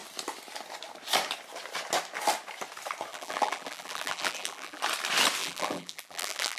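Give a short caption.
Thin cardboard of a small Funko Mystery Minis blind box being handled and its flap pried open: an uneven run of crinkles, scrapes and taps, with a few louder rustles.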